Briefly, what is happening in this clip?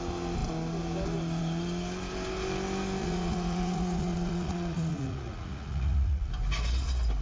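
Lada Niva engine revving hard while driving through water, with water splashing around the wheels.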